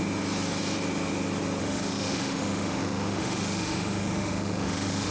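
Injection moulding machine running: a steady hydraulic hum with a hiss that swells and fades about every one and a half seconds.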